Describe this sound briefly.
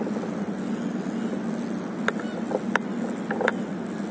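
A steady low hum, with a few short clicks and taps scattered through.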